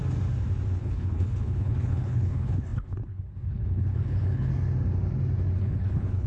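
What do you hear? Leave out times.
ATV engine running and revving loudly without a break.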